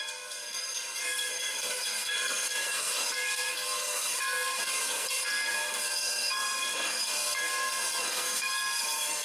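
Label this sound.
steam locomotive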